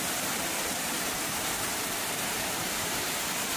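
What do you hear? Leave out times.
Waterfall rushing: a loud, steady wash of falling water with no breaks.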